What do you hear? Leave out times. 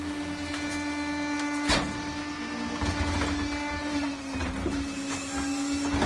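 Pak-Mor rear-loader garbage truck's engine and hydraulics running with a steady hum, with knocks and bangs as plastic recycling carts are emptied into the hopper.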